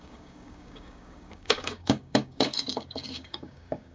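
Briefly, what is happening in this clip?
Pliers and small sheet-metal parts of a toy gear frame clinking together.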